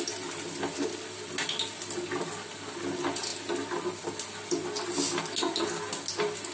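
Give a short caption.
Steel kitchen utensils clinking and knocking: spoons against pots and bowls, with several sharp clatters.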